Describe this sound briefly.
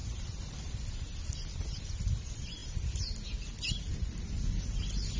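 Small birds chirping.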